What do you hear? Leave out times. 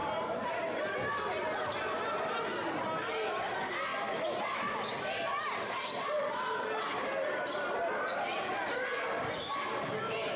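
Basketball dribbled on a hardwood gym floor during a game, with crowd and player voices echoing in the gym throughout.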